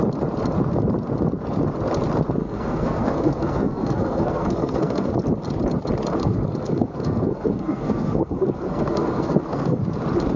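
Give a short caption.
Wind buffeting the microphone while a mountain bike's tyres rumble over a rocky trail, with frequent small clicks and rattles from rocks and the bike.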